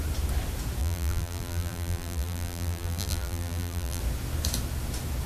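Computer mouse clicking: a few faint scattered clicks, three of them quick double clicks, over a low steady hum.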